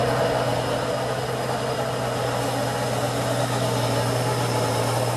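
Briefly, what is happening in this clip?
Mitsubishi Fuso 220PS 6x4 dump truck's diesel engine running under load as the loaded truck climbs the slope, a steady, unbroken drone.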